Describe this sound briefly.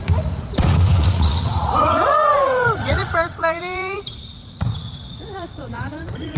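Indoor volleyball being played: a ball struck with the hands and landing with sharp knocks several times, echoing in the gymnasium, with players shouting and calling in between.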